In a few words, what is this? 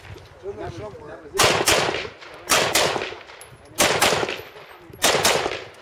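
handgun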